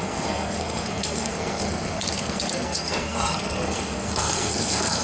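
A steel spoon clinking and scraping against a steel saucepan as it stirs coffee into milk, with a few light clicks at first and a fast run of clinks near the end.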